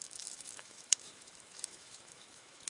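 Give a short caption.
Small campfire of split kindling crackling.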